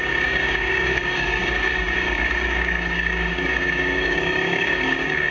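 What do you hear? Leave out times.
Cruiser motorcycle's engine running at road speed, its pitch rising and falling several times as it is throttled through curves, under heavy wind rumble on the bike-mounted microphone. A constant high whine sits over it.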